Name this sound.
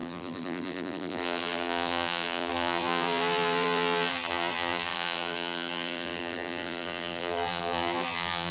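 hedge trimmer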